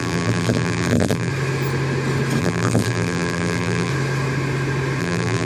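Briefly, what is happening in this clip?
Steady low hum of a running blower motor.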